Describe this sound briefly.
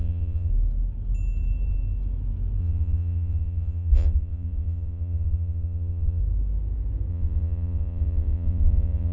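Car cabin noise while driving: a steady low engine and road rumble.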